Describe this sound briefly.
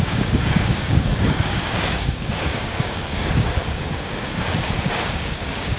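Water spraying from a hose nozzle onto a heated metal wagon-wheel tire, hissing steadily as it boils off into steam while the tire is quenched to shrink tight onto the wooden wheel. Wind rumbles on the microphone underneath.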